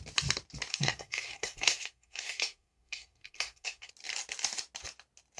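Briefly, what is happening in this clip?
A sheet of origami paper being folded and creased by hand, making irregular crinkling and rustling.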